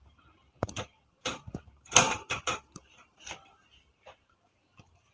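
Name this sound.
fan grille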